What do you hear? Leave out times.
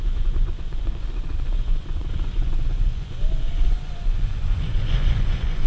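Wind buffeting the moving camera's microphone as a low, uneven rumble.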